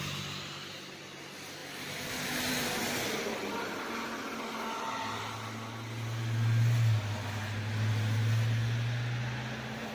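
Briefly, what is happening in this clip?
Road traffic passing close by, including a city bus.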